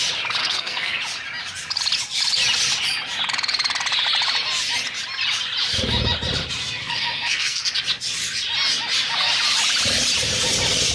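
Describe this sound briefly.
A flock of budgerigars chirping and chattering in a wire cage, with many short overlapping calls.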